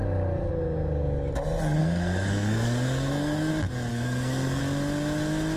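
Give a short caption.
Exhaust note of a 2019 Maserati Levante GranSport's twin-turbo V6, heard at the tailpipe: the revs ease off.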